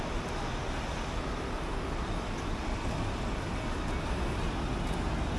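Steady city street noise: a low traffic rumble under an even hiss.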